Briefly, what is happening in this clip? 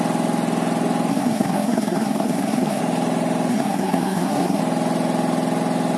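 Single-cylinder 'dompeng' diesel engine running steadily, belt-driving a homemade circular saw table.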